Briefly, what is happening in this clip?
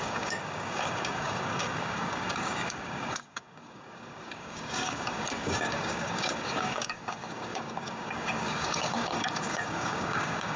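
Hands working a distributor cap into place on a Ford 2600 tractor's distributor. Many scattered sharp clicks, taps and small rattles of the cap and its clips against the distributor.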